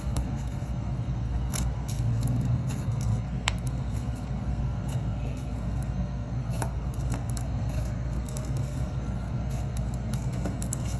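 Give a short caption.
Slime being kneaded, stretched and pressed by hand, giving many small irregular clicks and pops. A steady low hum runs underneath.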